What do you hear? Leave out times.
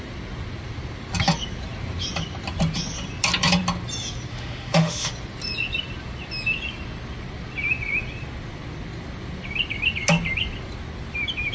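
Scattered sharp clicks of needle-nose pliers and a small spring against a Briggs & Stratton engine's carburetor linkage as the spring is fitted, with birds chirping throughout.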